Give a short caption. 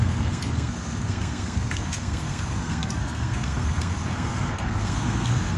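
Steady road-traffic and vehicle-engine noise, with scattered light clicks of small metal engine parts being handled.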